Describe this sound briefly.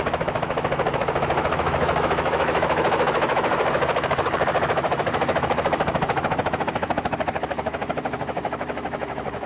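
Small two-bladed helicopter landing close by, its rotor beating in a rapid, even rhythm over a steady engine tone.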